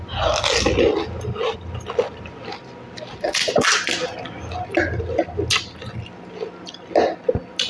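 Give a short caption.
Golgappa (panipuri) being eaten close to the microphone: crisp fried atta puris filled with spicy green water are bitten and chewed.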